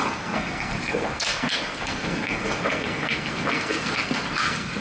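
Close-up eating sounds: a sip from a small glass bowl of soup, then scattered short mouth clicks and smacks while chewing bread.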